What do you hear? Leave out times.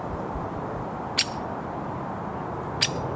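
Woodpecker fledgling in the nest hole making sharp, short begging calls.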